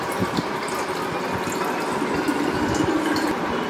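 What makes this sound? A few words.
water filling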